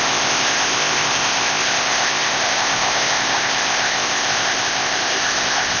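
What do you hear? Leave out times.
Rushing water of a waterfall cascading over rock: a steady, unbroken hiss.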